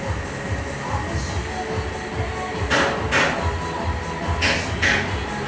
Xiujiang St., Sanchong Dist., New Taipei City - In the auto repair shop
In the auto repair shop, Traffic Sound
Sony Hi-MD MZ-RH1 +Sony ECM-MS907
New Taipei City, Taiwan